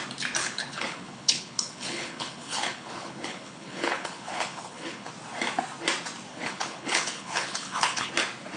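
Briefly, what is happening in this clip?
Close-miked crunchy chewing of sesame-coated passion fruit pulp, a dense, irregular run of small crunches and wet mouth clicks as the seeds break.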